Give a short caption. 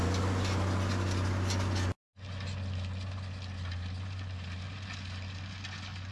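John Deere 6175M tractor's six-cylinder diesel engine running steadily under load while ploughing.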